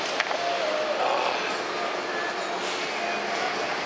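Steady street background noise with faint voices mixed in, and a single light click about half a second in.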